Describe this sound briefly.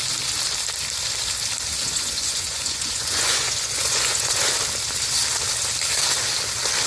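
Dung beetles frying in a hot metal wok, a steady high sizzle, with a metal spatula scraping and clicking against the wok as they are stirred.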